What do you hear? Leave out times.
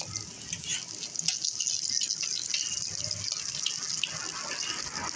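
Oil sizzling steadily under aloo parathas frying on a large flat griddle, with scattered crackles and ticks.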